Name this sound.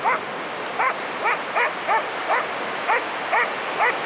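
dog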